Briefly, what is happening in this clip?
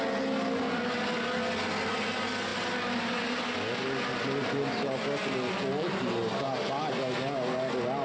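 Several race cars' engines running laps together on a paved oval, their pitches rising and falling and overlapping as the cars throttle through the turns and pass by.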